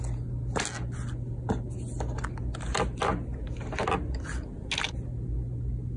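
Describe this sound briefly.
Cosmetics handled out of a zippered fabric makeup pouch.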